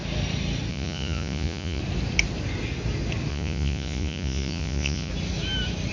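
Baby macaque giving two faint short squeaks a few seconds apart over a low, steady outdoor rumble, with one sharp click near the middle.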